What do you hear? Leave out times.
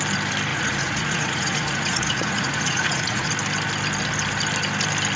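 Aquarium air stone bubbling steadily as air is pushed through it, over a low steady hum.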